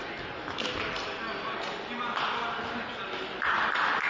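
Echoing background chatter in a sports hall, with a few light taps of a shuttlecock being kicked. A short, loud, shrill sound comes near the end as a player lunges for the shuttlecock.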